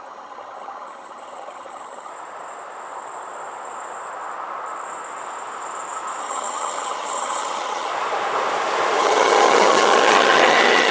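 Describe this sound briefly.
A passenger train of Italian coaches approaching and passing close by.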